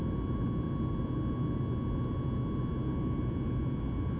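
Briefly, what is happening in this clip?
A Boeing 737 MAX 8's CFM LEAP-1B turbofan engines heard from inside the cabin in the climb after takeoff: a steady roar with a steady high whine on top.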